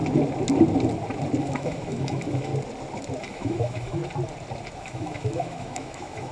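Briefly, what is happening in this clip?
Scuba diver's exhaled breath bubbling out of the regulator, heard underwater.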